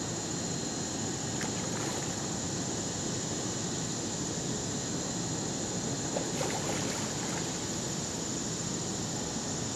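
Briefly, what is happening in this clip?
Steady outdoor background noise.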